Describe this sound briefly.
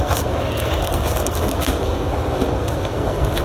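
Pink slime kneaded and pressed between the fingers, giving a few scattered faint clicks and pops over quiet room noise.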